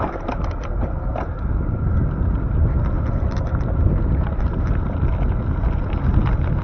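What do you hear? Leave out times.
Wind rushing over the microphone and rumble from riding an e-bike: a steady low rush with scattered small clicks and rattles.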